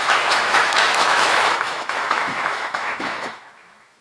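Congregation applauding, the clapping dying away about three and a half seconds in.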